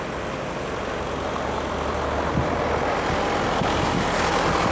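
City road traffic, a heavy vehicle running and growing steadily louder as it approaches, with a couple of short knocks.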